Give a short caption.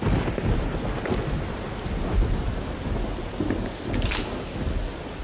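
Rain falling.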